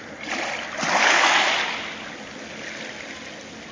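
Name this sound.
sea waves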